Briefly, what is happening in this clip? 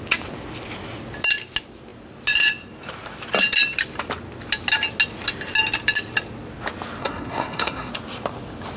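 Steel spare-tire tool rods clinking and ringing as they are pulled apart and handled.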